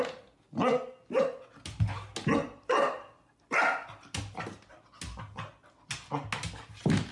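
Golden retriever puppy barking in a quick series of short barks, about a dozen over the few seconds. It is barking playfully at its own reflection in a mirror.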